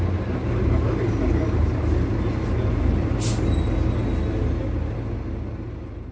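Scania K250UB city bus's rear-mounted inline-six engine running steadily, heard from inside the bus. A short hiss of air comes about three and a half seconds in. The sound fades out near the end.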